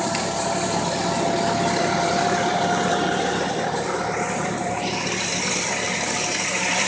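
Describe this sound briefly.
HASATSAN H 2200 hazelnut harvesting machine running steadily, a constant whine over a rushing mechanical noise.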